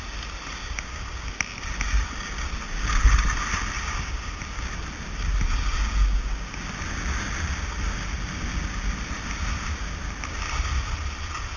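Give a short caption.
Skis sliding and scraping over packed snow during a downhill run, with wind buffeting the microphone of a body-worn camera.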